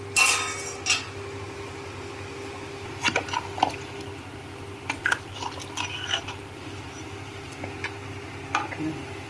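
A steel ladle clinking against a steel pot of thin gravy, scattered sharp clinks with some sloshing, over a steady low hum. A short, loud rush of noise comes about half a second in.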